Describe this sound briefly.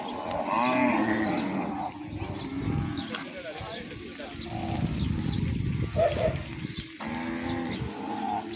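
A herd of zebu cattle mooing, many calls overlapping one another with hardly a break.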